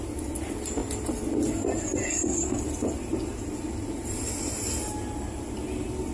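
A quiet lull in a large room: faint room tone with a scattered run of light clicks and taps in the first half, and a brief faint hiss a little later.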